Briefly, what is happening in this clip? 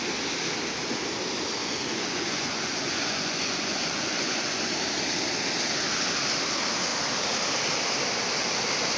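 Small waterfall pouring over rock ledges into a pool and running on down a rocky stream: a steady rush of water.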